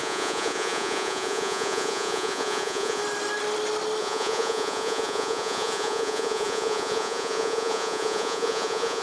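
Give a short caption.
Vitamix high-speed blender running steadily while it purees soaked Irish sea moss into a gel.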